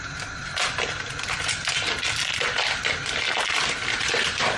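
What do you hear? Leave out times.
Foil wrapper being peeled off a chocolate orange and crinkled in the hands.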